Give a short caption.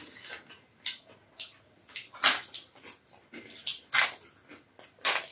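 Close-up eating sounds: wet chewing and mouth smacking of hand-mixed rice and dal, with crisp bites of papad, coming as short, irregular clicks and crackles.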